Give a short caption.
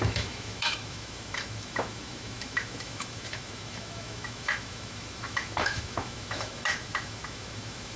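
Irregular clicks and clinks of a small screwdriver and screws as a GTX 1060 graphics card is taken apart.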